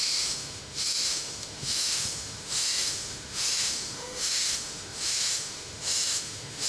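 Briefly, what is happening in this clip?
Grass broom sweeping a dry bare-earth yard.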